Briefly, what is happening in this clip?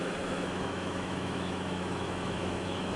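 Diesel farm tractor engine running steadily under load while its rear rotavator churns through a flooded, muddy rice paddy. The engine note shifts in pitch a few times.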